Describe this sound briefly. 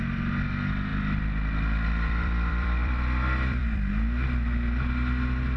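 Ducati motorcycle engine pulling hard at track speed.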